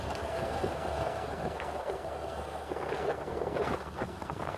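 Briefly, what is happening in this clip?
Diesel engine and hydraulics of a CAT tracked excavator working as it digs soil and swings it toward a dump truck. The engine runs steadily under load.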